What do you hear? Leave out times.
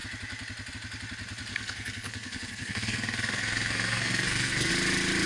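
ATV engine idling steadily.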